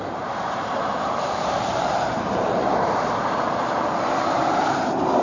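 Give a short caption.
Road traffic passing on a wet highway.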